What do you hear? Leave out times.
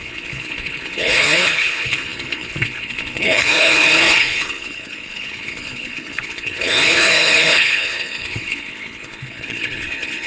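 Husqvarna 346XP two-stroke chainsaw idling between short bursts to full throttle, about eight in all, as it cuts through cottonwood limbs.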